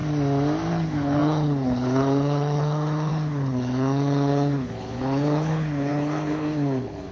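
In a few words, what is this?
SUV engine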